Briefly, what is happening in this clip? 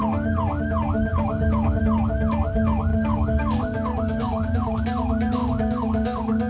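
Police escort car's siren in yelp mode, heard from inside the car's cabin.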